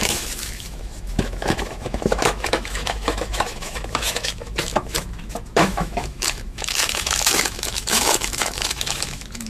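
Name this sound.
card pack wrapper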